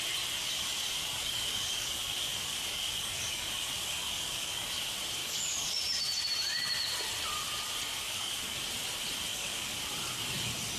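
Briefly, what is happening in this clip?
Rainforest ambience.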